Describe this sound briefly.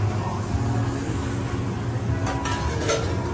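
A steady low mechanical hum.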